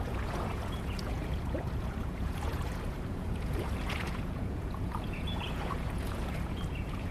興海漁港, Manzhou Township - Pier area at fishing port
Pier area at fishing port, birds sound, Pier area at fishing port, Fishing boat returns to the dock, tide
Zoom H2n MS+XY